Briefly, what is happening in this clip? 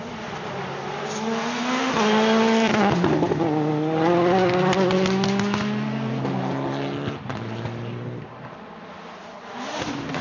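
Rally cars driven hard past, one after another. The first, a Citroën C3 WRC with a 1.6-litre turbocharged four-cylinder engine, revs up and down through quick gear changes with sharp crackles and pops.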